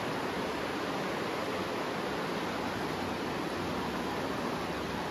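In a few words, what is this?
water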